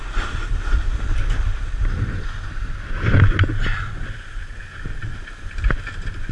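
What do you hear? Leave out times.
A snowboard sliding fast through powder snow, heard on an action camera.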